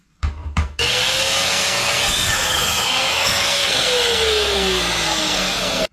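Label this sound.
nail gun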